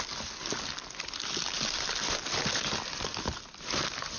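Rubbish in a dumpster being rummaged through by hand: irregular rustling and crinkling with many small knocks.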